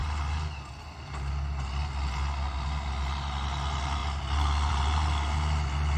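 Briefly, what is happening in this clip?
John Deere tractors' diesel engines pulling silage wagons, a steady low drone.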